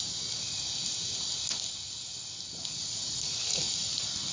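Small wood campfire crackling, with one sharp pop about one and a half seconds in and a few fainter ticks later, over a steady high hiss.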